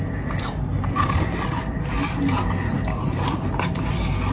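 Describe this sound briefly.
A person chewing breaded KFC chicken nuggets close to the microphone.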